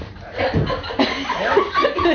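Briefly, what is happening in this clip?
People laughing and chuckling.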